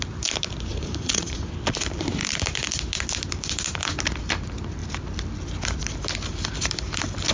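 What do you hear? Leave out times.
Clear plastic shrink-wrap being torn and peeled off a new iPhone box by hand. A few isolated sharp crackles come first.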